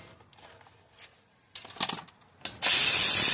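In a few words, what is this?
spray can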